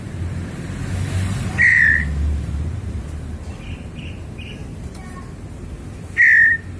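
Caged white-rumped shama (murai batu) calling: two loud, short calls about four and a half seconds apart, with a few soft short notes between them.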